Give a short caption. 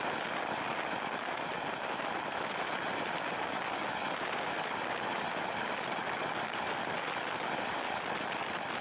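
Helicopter in flight heard from a camera on the airframe: a steady, loud rush of rotor and wind noise that does not change.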